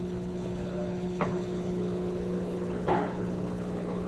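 Miele CM5310 Silence automatic coffee machine humming steadily as it runs its milk-line rinse cycle. There is a sharp click about one and a half seconds in and a louder knock about three seconds in.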